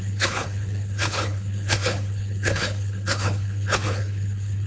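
A kitchen knife slicing a green pepper into strips on a wooden cutting board: about seven crisp cuts, each ending in a tap of the blade on the board, at a steady pace of roughly one every 0.7 seconds, over a steady low hum.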